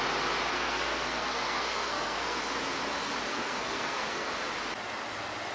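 Lamborghini Urus twin-turbo V8 driving away, its exhaust and road noise fading slowly into a steady hiss. About four and a half seconds in, the sound switches abruptly to a quieter street noise.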